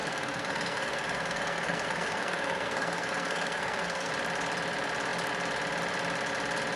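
Film projector running steadily.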